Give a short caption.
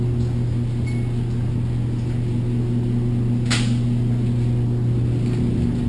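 A steady low hum.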